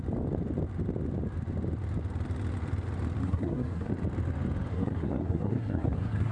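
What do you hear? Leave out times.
Wind buffeting the microphone in irregular gusts over a steady low engine hum from a vehicle on a dirt road.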